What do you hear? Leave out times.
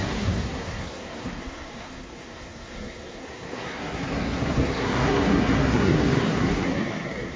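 Rough sea surf breaking and washing up a sandy beach among rocks.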